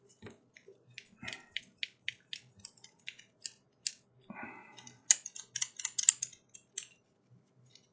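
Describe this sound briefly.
Nut being turned off the through-bolt of an old selenium rectifier stack by hand: runs of faint, quick metallic ticks and clicks, with a few short scraping rustles as the metal plates are handled.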